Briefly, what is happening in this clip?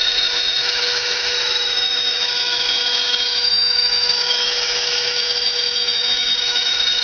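Home-built CNC milling machine cutting an aluminium plate with a small end mill: the spindle runs at a constant pitch over the steady cutting noise, and some higher tones glide up and down now and then as the machine moves.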